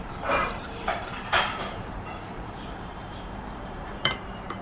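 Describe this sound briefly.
Metal spoon scraping soft, sticky wood apple pulp out of the fruit's hard woody shell: a few short scrapes.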